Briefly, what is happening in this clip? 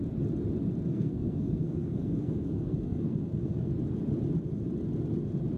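Steady low roar inside the cabin of a Boeing 737-700 in its climb after takeoff: the CFM56-7B turbofan engines under climb power mixed with the rush of air past the fuselage.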